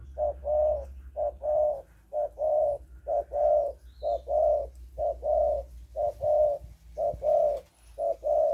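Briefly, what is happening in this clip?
Young spotted dove cooing.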